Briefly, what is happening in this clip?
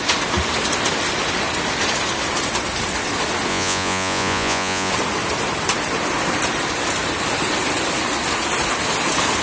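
Heavy hailstorm downpour: a loud, steady hiss of rain with many scattered sharp ticks of hailstones striking hard surfaces.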